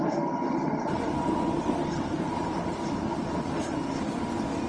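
Steady operating-room background noise from a recorded clip of an ECMO cannulation simulation: a constant hum with a thin high tone. About a second in, a low rumble joins it, with a few faint clicks later on.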